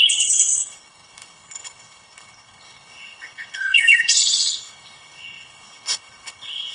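Birds chirping and trilling: short high chirps and fast trills, loudest near the start and again about three and a half seconds in, with fainter calls between and no background noise under them.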